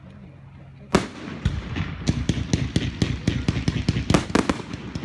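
Aerial fireworks: one loud bang about a second in as a shell bursts, then a rapid, irregular string of sharp cracks and pops that grows denser toward the end.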